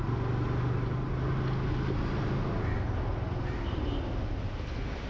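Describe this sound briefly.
Motorcycle engine running steadily at city riding speed, with wind and road noise on the microphone.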